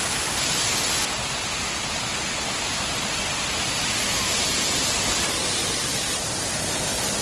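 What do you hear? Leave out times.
Water pouring over a low stone-walled river weir and splashing into the shallow riverbed below: a steady rush of falling water.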